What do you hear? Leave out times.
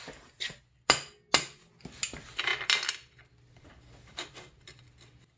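Hand tools and metal parts clicking, clinking and scraping in short separate bursts as the dirt bike's rear axle and chain adjusters are worked loose, with a low steady hum underneath.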